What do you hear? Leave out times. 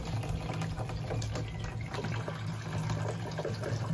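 Water pouring from a water bladder's outlet hose into a 22-litre water can, filling it in a steady stream.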